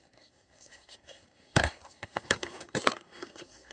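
Handling of plastic packaging: a sharp tap about halfway in, then a run of crinkles and clicks as the wrapper and box are handled.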